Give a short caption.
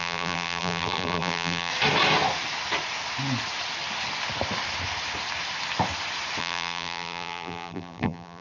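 Chicken pieces shallow-frying in oil in a nonstick frying pan.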